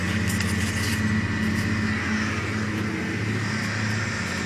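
Pickup truck's engine idling steadily, a low even hum.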